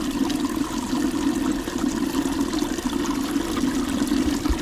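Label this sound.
stream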